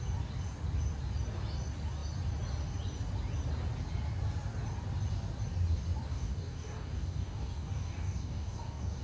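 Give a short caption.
Outdoor ambience: a steady low rumble.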